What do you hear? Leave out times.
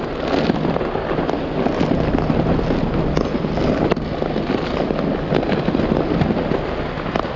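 Many fireworks going off at once: a dense, unbroken barrage of overlapping bangs and crackles.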